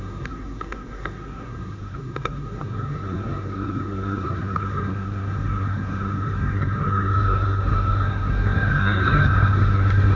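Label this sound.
engine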